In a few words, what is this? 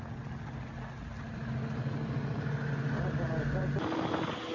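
snowmobile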